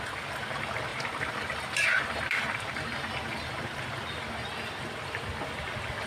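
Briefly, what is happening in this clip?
Chicken caldereta in tomato sauce bubbling at a simmer in a wide metal pan, a steady crackling hiss.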